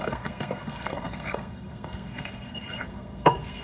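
Wooden spoon stirring flour into a thick batter in a glass mixing bowl: soft scrapes and light taps, with one sharper knock about three and a half seconds in.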